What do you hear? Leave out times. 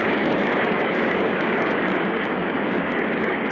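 Strong wind blowing hard across the microphone: a loud, steady rushing noise.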